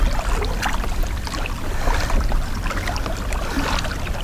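Choppy water splashing and lapping against a kayak hull as it moves, with scattered small clicks and knocks. A steady low wind rumble on the microphone runs underneath.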